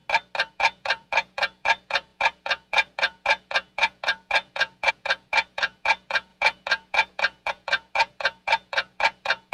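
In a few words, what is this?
clock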